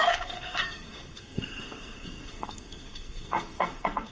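Metal ladle clinking against a metal cooking pot and a ceramic plate while stew sauce is spooned out: one ringing clink just after the start, then a quick run of light clicks and taps near the end.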